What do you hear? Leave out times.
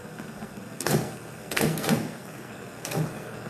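1940s IBM Electromatic electric typewriter with its motor humming steadily, and about five sharp type-bar strikes at uneven intervals as keys are pressed. The machine is being tested while some keys and the space bar fire only intermittently.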